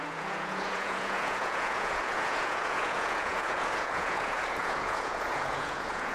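Audience applauding a string orchestra, the clapping building to a peak about two and a half seconds in and dying away near the end. The orchestra's last chord fades out under the first claps.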